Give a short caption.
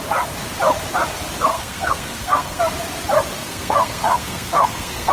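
Estonian hound giving tongue on a hare's trail.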